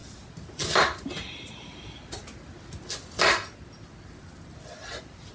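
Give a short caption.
Dry onion skin being peeled off by hand, crackling and rustling in short scattered bursts, with a few sharp clicks and knocks.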